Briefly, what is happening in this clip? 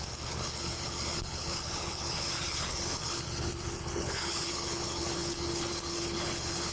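Stick (shielded metal arc) welding with a 7018 electrode on a steel pipe seam: the arc gives a steady crackling sizzle. The welder says the machine's power is set a bit low.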